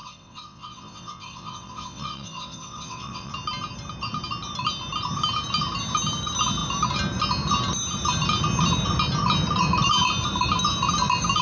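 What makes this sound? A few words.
sheep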